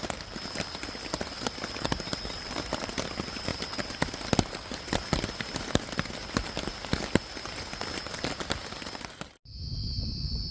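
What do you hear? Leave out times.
Rain falling on a tent, a steady hiss with many sharp ticks of single drops hitting the fabric.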